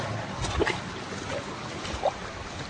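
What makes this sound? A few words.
stream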